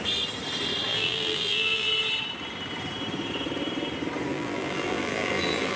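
Street traffic. A high ringing tone, like a horn or bell, sounds for about two seconds near the start. After that a small motor vehicle's engine runs close by with a low, pulsing note.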